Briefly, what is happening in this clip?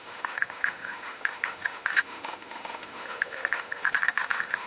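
A metal spoon scooping peanut butter from a jar into a measuring cup, scraping and tapping against the jar and the cup in a run of short scrapes and clicks.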